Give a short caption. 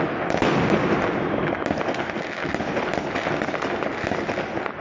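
Fireworks going off all around.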